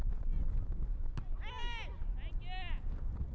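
Young players' high-pitched voices shouting two short calls across the pitch, about one and a half and two and a half seconds in, over a steady low wind rumble on the microphone. A single sharp knock sounds about a second in.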